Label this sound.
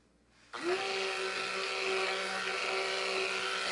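stick blender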